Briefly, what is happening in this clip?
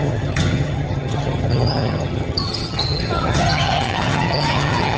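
Basketball game in a gym: the ball bouncing, players and spectators shouting, and sneakers squeaking on the hardwood.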